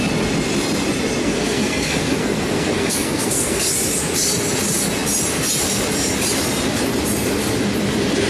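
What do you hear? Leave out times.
BNSF double-stack container train's well cars rolling past close by: a steady rumble of steel wheels on rail with clatter over the joints. A few brief, faint high wheel squeals come through.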